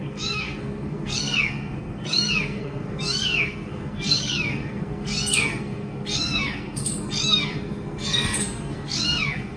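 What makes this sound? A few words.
kitten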